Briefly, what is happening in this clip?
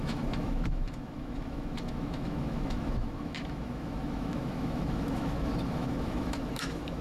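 A steady low drone, like a running motor, with light clicks of a ramrod working in a muzzleloader pistol's barrel.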